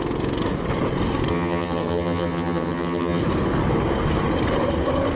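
Coleman CT200U-EX pit bike's small 196 cc single-cylinder four-stroke engine running steadily while the bike is ridden on dirt.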